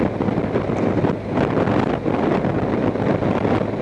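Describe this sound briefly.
Honda Crosstourer's V4 engine running steadily at cruising speed, mixed with heavy wind noise on the bike-mounted microphone.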